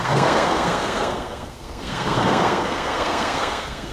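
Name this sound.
sea waves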